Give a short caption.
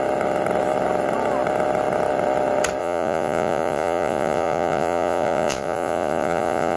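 Chainsaw idling steadily, left sitting in the felling cut.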